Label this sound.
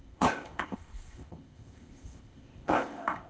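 axe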